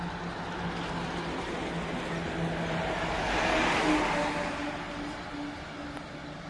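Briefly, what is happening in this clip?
Heavy trucks, among them an LPG tanker lorry, passing close by on a highway.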